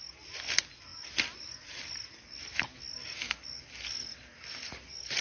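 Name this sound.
footsteps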